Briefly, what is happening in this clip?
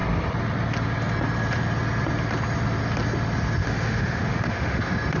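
Boom truck's engine running steadily with a low, even hum.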